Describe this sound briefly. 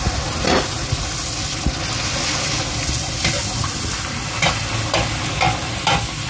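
A puri deep-frying in hot oil.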